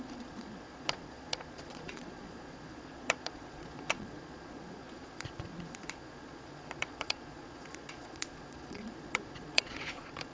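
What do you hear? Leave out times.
Budgerigar nibbling fresh chickweed with its beak: sharp, irregular clicks and snips, sometimes single and sometimes in quick little runs.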